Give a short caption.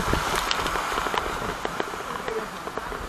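Whitewater of a big river rapid rushing and crashing around an inflatable raft, with many sharp splashes and knocks.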